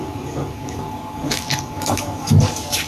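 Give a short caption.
Thick paper cards being handled and set down on a duplicator's plastic top: scattered knocks and paper rustles.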